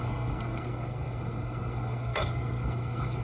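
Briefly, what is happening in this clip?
Handling clicks and taps of a fireplace blower's sheet-metal housing and its speed controller.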